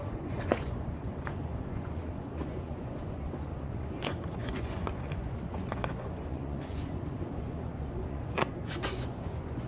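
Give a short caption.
Steady outdoor background noise with scattered sharp clicks.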